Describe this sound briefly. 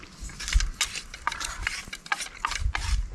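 A person chewing a mouthful of cooked trout close to the microphone, with many small sharp mouth clicks and smacks.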